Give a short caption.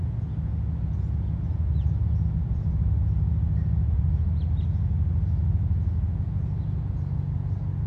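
A steady low rumble that shifts in level a few times, with faint, short, high bird chirps repeating throughout.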